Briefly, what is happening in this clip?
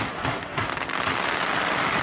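Fireworks going off.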